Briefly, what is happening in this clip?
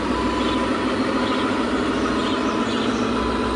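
Radio-controlled FAW model dump truck running: a steady electric motor and gear hum with a whine, with small birds chirping.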